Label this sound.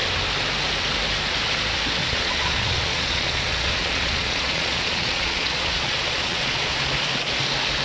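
pond water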